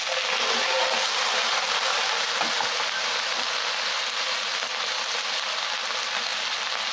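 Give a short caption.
Diced potatoes shallow-frying in hot oil in an uncovered nonstick frying pan: a steady, even sizzle, with a few brief knocks as the pieces are moved in the pan.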